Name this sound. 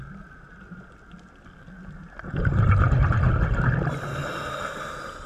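scuba bubbles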